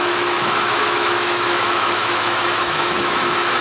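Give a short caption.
Gnutti rotary transfer machine running with a steady, loud mechanical hum that holds one constant tone, with a few light clicks and knocks now and then.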